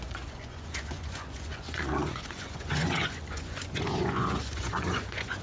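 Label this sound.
dog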